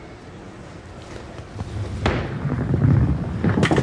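A five-pin bowling ball rolling down a wooden lane, its rumble building over the second half. There is a sharp crack a little over two seconds in, then a clatter of sharp knocks near the end as the ball strikes the pins.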